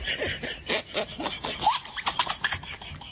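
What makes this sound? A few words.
laughter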